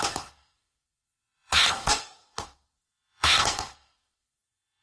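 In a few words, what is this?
sound effect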